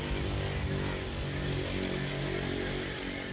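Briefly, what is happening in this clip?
A motor engine droning steadily at an even pitch.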